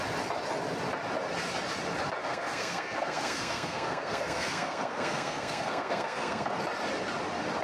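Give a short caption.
A diesel locomotive approaches.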